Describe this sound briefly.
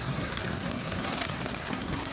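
Steady rain falling and pattering on surfaces, with scattered sharper drops and knocks. A faint low steady hum runs underneath.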